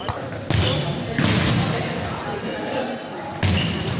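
Ball-game sounds: a ball being struck, with three loud sudden hits, the first just under a second in, the next about one and a half seconds in and the last near the end, and players' voices in between.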